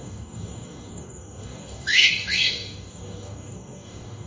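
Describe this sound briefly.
Cockatiel giving short, sharp calls.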